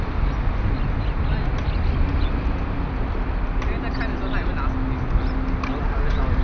Walking along the river, Pedestrian, Traffic Sound, A lot of people riding bicycles through
Binaural recordings, ( Proposal to turn up the volume )
Zoom H4n+ Soundman OKM II
Zhongshan District, Taipei City, Taiwan, 16 February 2014